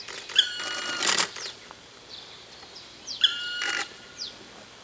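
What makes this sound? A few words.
woodpecker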